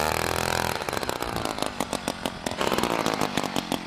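Gas ice auger's engine running as the auger bores into lake ice. Its pitch dips under load and climbs back within the first second, then it runs slow and uneven with sharp pops, fading near the end.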